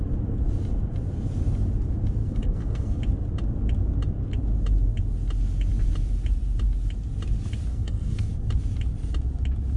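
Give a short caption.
Car driving along a city road, heard from inside the cabin: a steady low rumble of tyres and engine.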